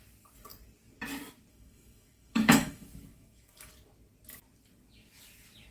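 A chef's knife and a bowl knocking against a wooden cutting board as diced potato is scraped off and the knife set down: four separate knocks, the loudest about two seconds in.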